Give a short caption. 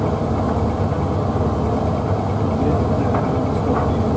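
Hoover Visiontech Infinity VTV581NC tumble dryer running on its Rapid 40 drying programme: a steady hum of motor and fan as the drum tumbles a load that includes a bath mat. A few light knocks come from the load inside the drum.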